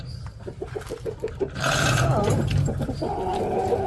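Backyard hens clucking: a quick run of short low clucks, a sudden louder noisy burst about two seconds in, then a longer drawn-out call near the end.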